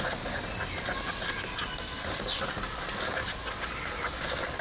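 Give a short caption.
Small plastic clicks and scrapes as the dust cap is unscrewed and pulled off a car's LPG filler valve.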